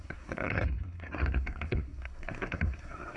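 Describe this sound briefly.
Water washing along the hulls of a NACRA 5.0 catamaran under sail, with wind rumbling on the microphone and irregular sharp knocks and splashes throughout.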